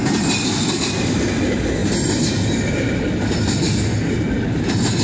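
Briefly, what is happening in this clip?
Double-stack intermodal freight train rolling past at close range: a steady low rumble of wheels on rail.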